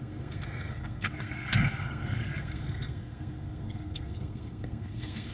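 A man chewing a mouthful of a soft breakfast sandwich with his mouth closed, with a few faint wet smacks and clicks, over the steady low hum of a car cabin.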